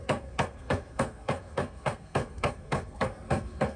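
Hammer blows on a metal rod driving burned copper windings out of an electric motor's stator, sharp metal-on-metal strikes in a steady rhythm of about three and a half a second.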